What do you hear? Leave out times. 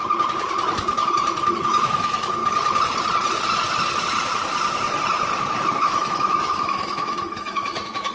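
Metal lathe cutting a pipe.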